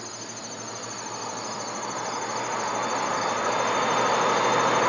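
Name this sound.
car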